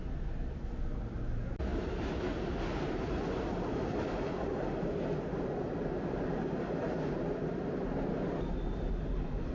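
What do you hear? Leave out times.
New York City subway train running, a steady rumble and rattle of wheels on track.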